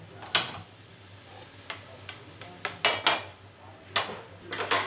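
Sharp clicks and metallic knocks at a gas stove: a spark gas lighter clicking at the burner and a frying pan knocking on the grate, as several separate strikes over a faint steady hum.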